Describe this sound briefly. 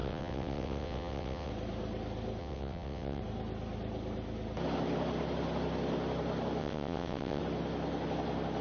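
Boat engine running steadily under way, with the rush of churning water in the wake.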